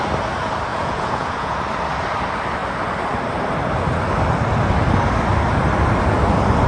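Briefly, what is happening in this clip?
Delta Airbus A319-114 with CFM56 jet engines passing low overhead on landing approach.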